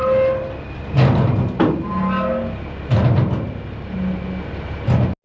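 Heavy diesel earthmoving equipment working: an engine running under a string of clanks and short squealing tones every second or two, with a sudden brief break near the end.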